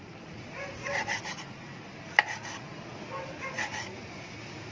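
Cleaver cutting slices off a tomato held in the hand, soft rubbing and scraping, with one sharp click about two and a half seconds in.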